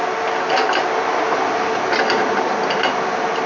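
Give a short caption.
Adjustable spanner clinking and ticking against brass air fittings as they are screwed tight into an air compressor's outlet panel, in scattered metallic clicks. A steady hum runs underneath.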